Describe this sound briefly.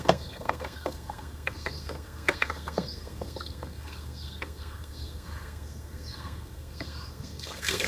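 Small plastic knocks and splashes of a child's hands and a plastic tray in a toy water table, with birds chirping.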